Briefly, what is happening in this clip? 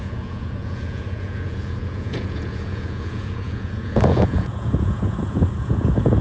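Bobcat skid-steer loader's diesel engine running under load as it pushes snow with a Boss snow pusher blade, with wind buffeting the microphone.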